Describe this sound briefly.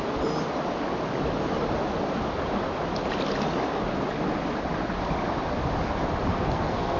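Steady rush of flowing river water.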